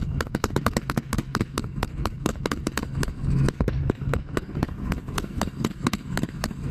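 Rapid gunfire from a firearm shooting out of a helicopter's open door, the shots coming several a second and stopping shortly before the end. The helicopter's rotor and engine hum runs steadily underneath.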